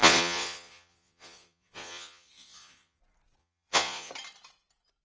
FX SaSc Glass Tiles Shatter Crash
Glass Tiles Shatter Crash
Crash, Glass, Shatter, Tiles